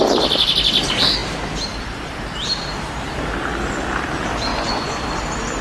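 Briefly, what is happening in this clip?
Small birds chirping and calling over a steady background rush.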